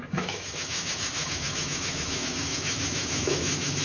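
Stovetop pressure cooker's weighted whistle valve letting out steam in a rapid, even hissing pulse, about six puffs a second, as pressure builds toward the whistle.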